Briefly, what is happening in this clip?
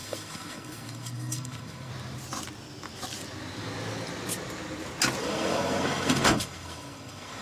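Sliding side door of a Dongfeng M5 MPV being worked.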